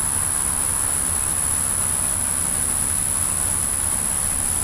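Steady outdoor background: a constant high-pitched insect drone over a low rumble, with no distinct events.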